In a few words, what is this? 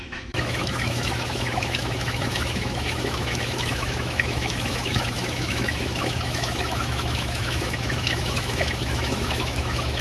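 waterfall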